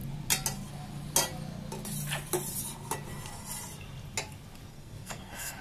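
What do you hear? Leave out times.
Stainless steel ladle clinking against a steel pot and a glass bowl, a dozen or so sharp clicks spread out, while boiled pieces of dough are scooped from the cooking water with soft splashes of water. A steady low hum runs underneath.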